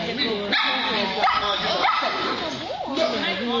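A Shetland sheepdog yipping and barking repeatedly in short calls while people talk, with two sharp clicks in the first second and a half.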